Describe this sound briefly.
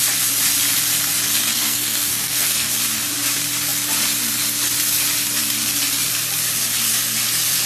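Hot dogs and cheddar bratwursts sizzling on a hot flat-top gas griddle: a steady frying hiss. The griddle is hot enough that they are cooking a little too fast.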